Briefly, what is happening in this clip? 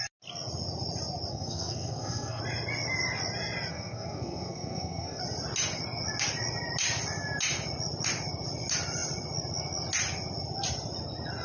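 Steady high insect trilling over a low steady outdoor rumble, with faint bird calls now and then.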